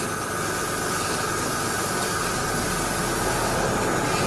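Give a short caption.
Airbrush spraying enamel paint: a steady hiss of air that runs on without a break. A steady high tone sits alongside the hiss.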